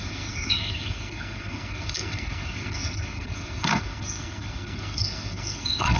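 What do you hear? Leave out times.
Birds chirping with short, high calls, often in quick runs, throughout. A few sharp clicks stand out.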